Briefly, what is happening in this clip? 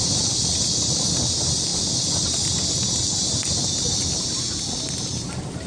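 Kitchen knife cutting into a whole red sea bream on a wooden cutting board, scoring its side, with scattered sharp clicks and taps of the blade on the board.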